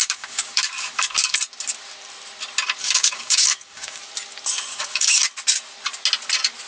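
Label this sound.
cordless drill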